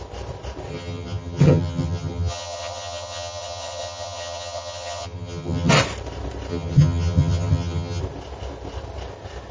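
Handling noise from a plastic router being picked up, tipped over and set back down on a desk: a sharp knock about one and a half seconds in, a rubbing scrape about five and a half seconds in, then a few light knocks a second or so later.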